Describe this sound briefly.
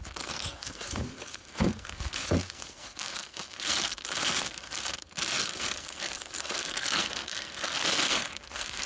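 Clear plastic packaging bags crinkling and rustling in irregular handfuls while a new chainsaw and its parts are unwrapped, with an occasional sharp knock.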